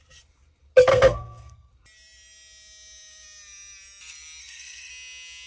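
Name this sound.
electric toothbrush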